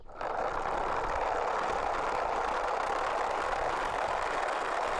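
Plastic wheels of a toy car-carrier truck rolling steadily over coarse asphalt, a continuous gritty rolling noise that starts a moment in.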